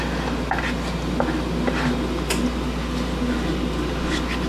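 Spatula scraping a thick mayo dressing into a bowl of broccoli and bacon, with a few light clicks and taps against the bowl over a steady low hum.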